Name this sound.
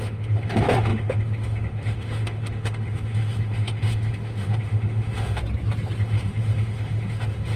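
room hum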